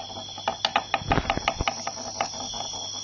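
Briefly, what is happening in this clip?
Irregular sharp clicking and scratching from two fighting rhinoceros beetles, horns and claws against each other and the wooden log.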